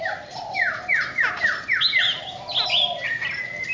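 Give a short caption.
Caged laughingthrushes (khướu) singing loud, varied whistled phrases with hardly a pause.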